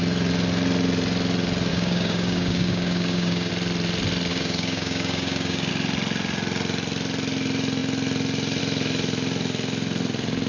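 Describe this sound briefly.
A vintage Goodall rotary push mower's 3 HP Briggs & Stratton four-stroke engine running steadily while the mower cuts grass.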